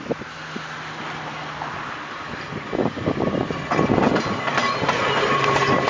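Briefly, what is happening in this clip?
Manx Electric Railway tramcar No. 1 rolling up and passing close by on the rails, getting louder as it comes. A steady low hum runs under it.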